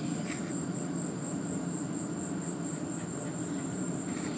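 Insects trilling: one steady, high-pitched tone with no break. A single short click comes near the end.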